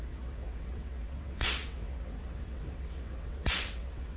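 High-voltage spark snapping across the gap at the ignition coil's output lead, twice, about two seconds apart: the regular pulses of a homemade SCR electric fence energizer firing.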